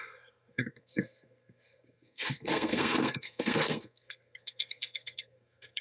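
Hand-tool work on an antique cast-iron vise: a steel pick knocking, clicking and scraping on the metal around the lead screw's collar pin. There is a sharp knock at the start, a few single clicks, a stretch of denser clatter and scraping about midway, then a quick run of light ticks.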